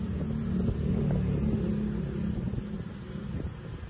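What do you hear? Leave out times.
Motor scooter engine running while riding along a road, mixed with wind buffeting the microphone.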